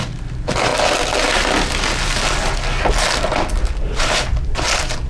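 Clear plastic protective wrap crinkling and rustling in irregular bursts as it is pulled and smoothed off a flat pack of aluminium enclosure panels.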